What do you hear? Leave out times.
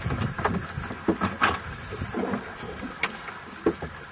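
Steady hum and wind noise aboard a fishing boat, broken by irregular short knocks and clatter.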